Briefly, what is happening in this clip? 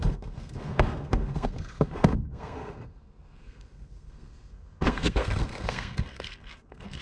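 Rustling, scraping and irregular soft thumps of bedding, a pillow and a stiff black window-cover panel being moved about by hand in a truck's back seat.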